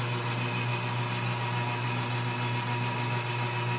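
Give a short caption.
A steady low mechanical hum with fixed tones and a faint hiss, unchanging throughout.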